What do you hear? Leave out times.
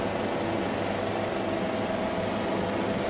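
35mm film projection room machinery running steadily: an even mechanical hum with several constant tones under a hiss.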